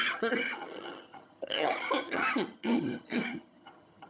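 A man coughing: a fit of several short, harsh coughs, the loudest a little under two seconds in.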